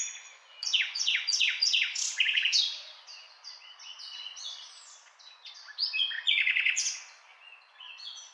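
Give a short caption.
Nightingale singing.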